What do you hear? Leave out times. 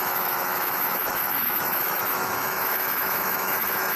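Challenger II ultralight's engine and propeller running steadily in flight, with air rushing past the wing.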